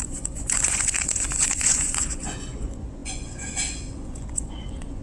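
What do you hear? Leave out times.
Plastic wrapper of a small Wasa sesame crispbread pack crinkling as it is handled and turned over.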